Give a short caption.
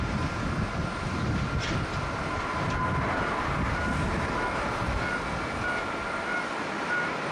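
Airbus A350's Rolls-Royce Trent XWB turbofans at takeoff power.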